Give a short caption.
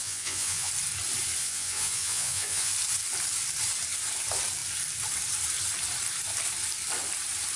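Chopped onions and green chillies sizzling steadily in hot oil in an iron kadhai, with occasional scrapes and knocks of a wooden spatula stirring them against the pan.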